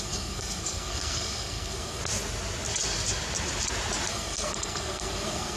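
Steady low rumble and hiss with a single sharp, loud click a little over two seconds in, followed by a scattering of fainter ticks and clicks.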